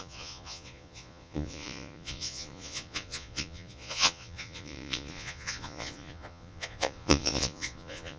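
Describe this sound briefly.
Paper craft handling: cardstock and double-sided foam adhesive sheet being cut with scissors and handled, in scattered snips, rustles and small clicks.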